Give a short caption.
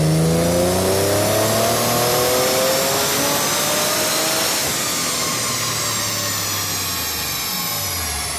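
Nissan 370Z Nismo's twin-turbocharged 3.7-litre V6 running on a chassis dyno.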